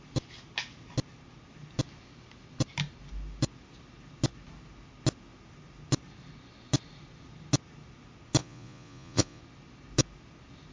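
Steady ticking: sharp, evenly spaced ticks a little more than one a second, with a soft low thump about three seconds in.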